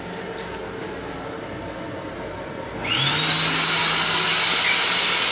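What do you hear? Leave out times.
Faucet water splashing into a train-restroom sink over the steady hum of the running M7 railcar.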